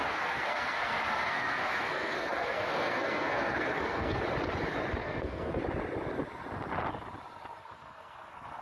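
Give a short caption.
Freight train carrying lorry semi-trailers running through the station close by without stopping: a steady, loud noise of wheels and wagons on the rails.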